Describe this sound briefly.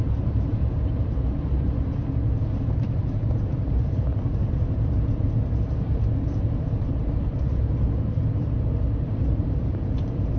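Steady low rumble of road and engine noise from a car driving at high speed, heard from inside the cabin.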